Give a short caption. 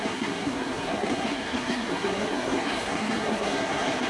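Electric train passing.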